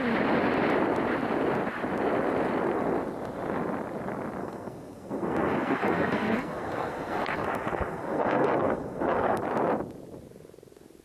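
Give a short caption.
Snowboard sliding and carving across wind-rippled snow.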